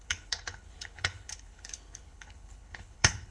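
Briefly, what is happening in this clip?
Parts of a dismantled Honda GX35 engine being handled and fitted together by hand.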